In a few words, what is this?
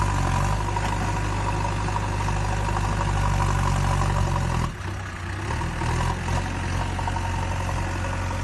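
engine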